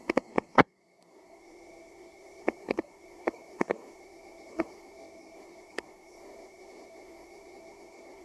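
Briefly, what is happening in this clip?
Electrical interference on a headset intercom line: a steady hum of several fixed tones with a thin high whine, broken by rapid, irregular crackling clicks.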